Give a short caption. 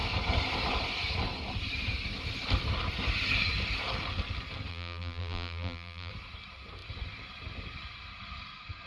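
Freight train of container and tank wagons passing close at speed.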